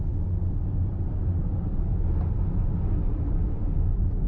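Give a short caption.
Car engine and road noise heard from inside the cabin while driving: a steady low rumble.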